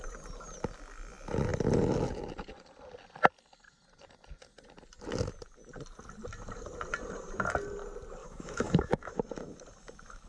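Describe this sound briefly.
Underwater sound of dolphins: thin, high whistles gliding up and down, with scattered sharp clicks.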